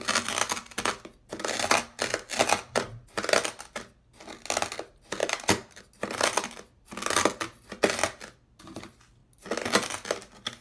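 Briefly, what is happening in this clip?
Dry beach sand crunching under a white ceramic knife blade that is pressed and scraped through it on sandpaper.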